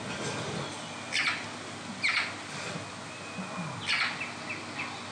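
Songbirds chirping: three short, louder calls about one and a half, two and a half and four seconds in, with a few fainter notes between, over a steady faint outdoor hiss.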